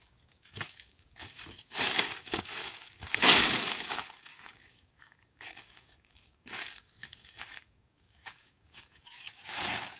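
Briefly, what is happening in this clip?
Dry brushwood and twigs rustling and crackling as they are gathered and handled, with steps crunching on dry leaves and stones. It comes in irregular bursts with short pauses between.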